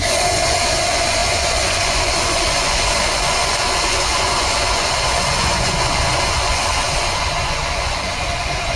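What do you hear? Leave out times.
A small motor running steadily.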